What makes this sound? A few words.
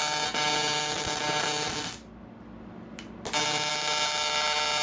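TIG welder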